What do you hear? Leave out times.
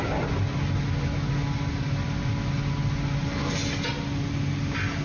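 Motor-driven metalworking machinery running steadily as steel rod is processed, a loud hum with held tones that changes abruptly a few times, with occasional metal clicks.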